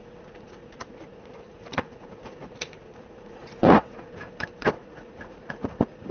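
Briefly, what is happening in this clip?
Scattered small clicks and taps of steel pliers and a small metal alligator clip being handled over a wooden tabletop while a clip is crimped onto a wire.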